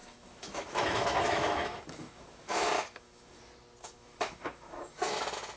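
Handling noise as blank perforated circuit protoboards are picked up and moved about on a wooden workbench: a few short spells of rubbing and rustling with a couple of light clicks.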